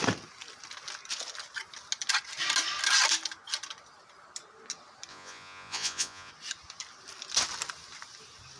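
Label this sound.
crossbow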